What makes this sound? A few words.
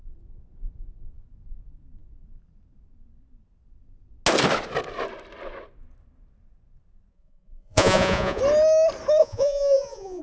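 explosion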